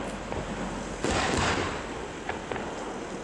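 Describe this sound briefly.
Aerial firework shells bursting.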